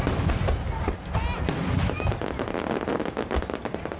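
A dense barrage of large aerial firework shells (shakudama) launching and bursting: overlapping sharp bangs and crackles several times a second over a continuous low rumble of booms.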